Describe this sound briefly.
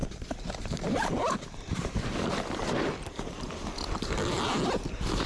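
Zipper of a bag being worked, among irregular rustling and handling noises of gear being rummaged through.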